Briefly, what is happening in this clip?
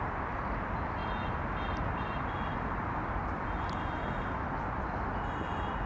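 Outdoor ambience: a steady, even hiss of distant traffic, with short high-pitched chirps repeating in quick groups through most of it.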